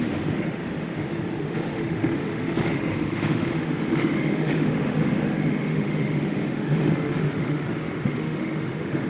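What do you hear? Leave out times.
Steady low rumble of an airliner's ventilation and machinery during boarding.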